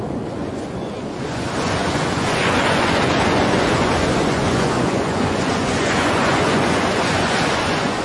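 Ocean surf: waves washing in, swelling to a peak about three seconds in and again around seven seconds.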